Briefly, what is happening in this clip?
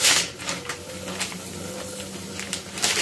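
Transfer tape being peeled back off vinyl lettering on a car's rear window glass and bunched in the hand: short rustling, crinkling strokes.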